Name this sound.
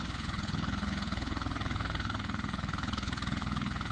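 tiltrotor aircraft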